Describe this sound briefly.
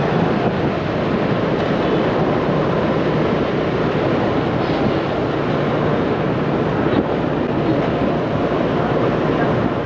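Steady road and traffic noise from riding along a busy city boulevard, with wind rushing over the microphone.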